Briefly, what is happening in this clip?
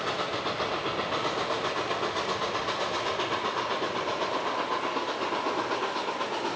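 Durango & Silverton narrow-gauge passenger cars rolling past with the clickety-clack of wheels over rail joints.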